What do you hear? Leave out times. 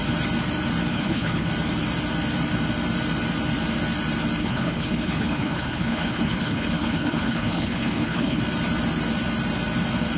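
A steady low mechanical hum with several constant tones, like a motor running, unchanging throughout.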